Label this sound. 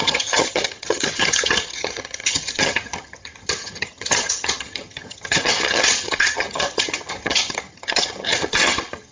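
plastic bag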